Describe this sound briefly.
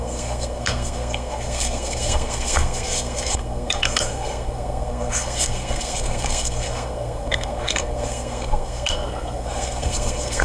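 Phillips screwdriver clicking and scraping against small screws as they are backed out of a metal latch-motor gear housing, with a steady low hum behind.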